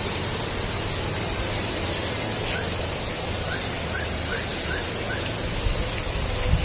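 Steady outdoor hiss of wind in the waterside trees, with a small bird giving about five short rising chirps in the middle. A low rumble on the microphone builds near the end.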